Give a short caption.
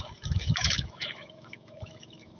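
Water sloshing and slapping against a small boat's hull.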